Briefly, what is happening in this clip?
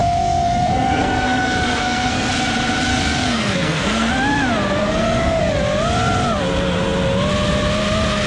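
FPV quadcopter's brushless motors and propellers whining.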